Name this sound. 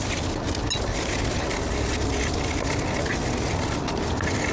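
sanding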